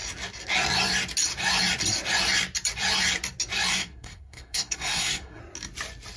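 Round chainsaw file rasping across a cutter tooth of a saw chain in a series of hand strokes, about one every three-quarters of a second, getting lighter near the end. The strokes are sharpening and reshaping the tooth.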